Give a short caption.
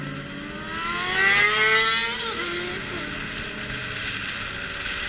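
Car engine revving hard under full acceleration.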